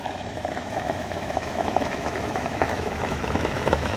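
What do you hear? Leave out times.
A car driving on a gravel trail, its tyres crunching and crackling over the gravel, growing steadily louder as it approaches.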